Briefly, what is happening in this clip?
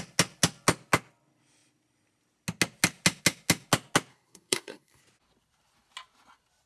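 Claw hammer driving nails into a plywood panel.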